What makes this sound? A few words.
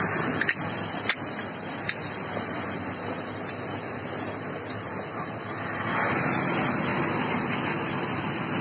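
traffic noise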